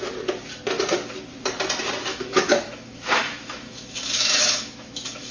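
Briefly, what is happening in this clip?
Metal trowel scraping and clinking against a metal stove pipe converter as wet mortar is spread around its rim: irregular short scrapes and clicks.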